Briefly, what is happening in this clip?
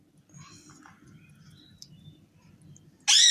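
Young Alexandrine parakeet squawking: five short, loud calls, each falling in pitch.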